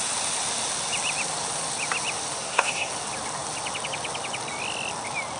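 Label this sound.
frying food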